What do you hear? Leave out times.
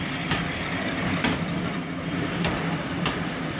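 Coaches of a diesel-hauled passenger train rolling past at low speed, wheels clacking over rail joints, with a low steady drone underneath. The sound fades as the last coach draws away.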